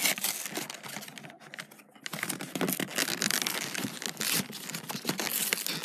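Hands tearing open and crinkling the packaging of a trading card box: a rapid, irregular run of crackles and rips, with a brief lull about one and a half seconds in.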